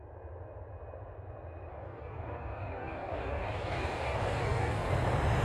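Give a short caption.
Jet airliner engine roar, steady and growing louder throughout, with a faint high whine gliding slowly down in pitch.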